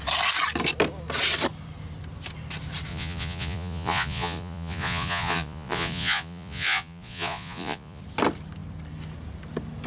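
A trowel scraping and smoothing wet rapid-set mortar against a wooden form board, in a series of short, irregular strokes.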